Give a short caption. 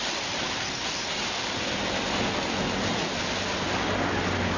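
Light dump truck unloading rocks: a steady hiss and rumble of rock and soil sliding out of the tipped bed, with the truck's engine running to work the hoist.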